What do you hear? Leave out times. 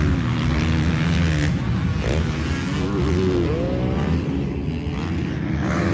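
Several motocross bikes racing on a dirt track, their engines revving up and down in pitch as the riders work through turns and jumps.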